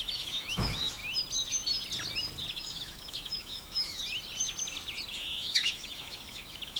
At the birdfeeder, people tugging the car
birds, car, people, Tartu, Karlova